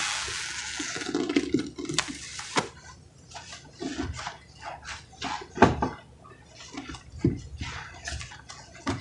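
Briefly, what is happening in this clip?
Soaked foam sponges squeezed and kneaded by hand in a basin of sudsy pine cleaner: wet squelching with many small crackles of bursting suds.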